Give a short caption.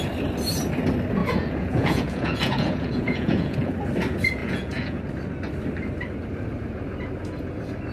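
Diesel tractor and excavator engines running.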